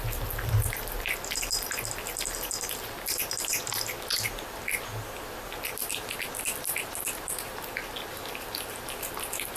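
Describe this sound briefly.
A cat eating raw tuna: irregular wet clicks, licks and chewing smacks as it laps and chews the chunks.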